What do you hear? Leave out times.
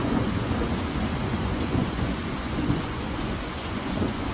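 Steady heavy rain with rolling thunder.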